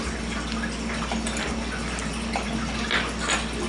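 Steady low electrical hum with two sharp clicks about half a second apart near the end.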